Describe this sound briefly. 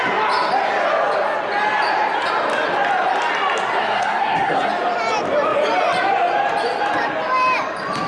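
A basketball bouncing on a hardwood gym floor during live play, under the steady shouting and chatter of players, benches and spectators in a large gym.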